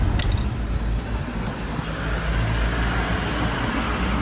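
Steady low road-traffic rumble that swells in the second half, like a vehicle going by. About half a second in, a single sharp metal tap from a screwdriver knocking a circlip onto a scooter clutch plate.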